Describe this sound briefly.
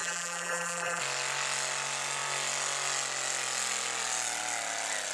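Big-block engine of a rail-frame pulling tractor running loud and steady as it drags the weight sled down the track.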